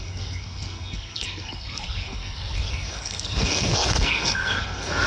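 Birds chirping and calling outdoors over a steady low background, with a short loud cluster of knocks about three and a half seconds in.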